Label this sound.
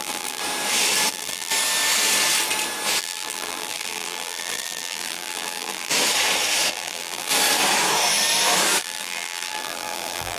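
vacuum cleaner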